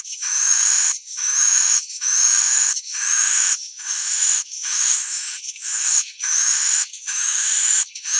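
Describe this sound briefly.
Swiftlet roosting-call lure recording ('suara inap').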